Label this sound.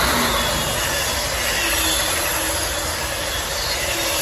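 passenger train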